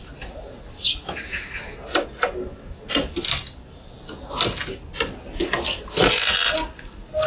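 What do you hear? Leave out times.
Spotted doves pecking at seed on a hard balcony floor: a scatter of quick, irregular taps and clicks.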